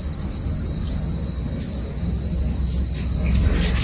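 Steady high-pitched chorus of insects droning without a break, with a couple of faint clicks near the end.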